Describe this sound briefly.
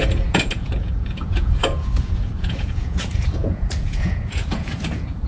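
Scattered metallic clinks and knocks of tools and suspension parts being handled while a shock absorber is fitted, over a low rumble of handling noise.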